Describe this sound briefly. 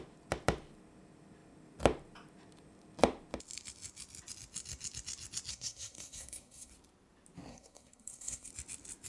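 Knife scoring raw pork chop fat on a metal tray with a few sharp clicks.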